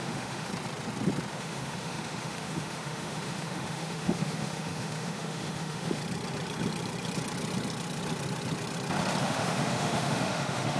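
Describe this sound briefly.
Engines of vintage tractors, among them John Deere two-cylinder models, running steadily as they drive past one after another.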